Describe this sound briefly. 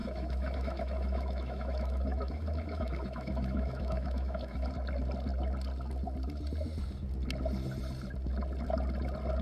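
Underwater ambience picked up by a dive camera: a steady rush of water noise with fine crackling running through it.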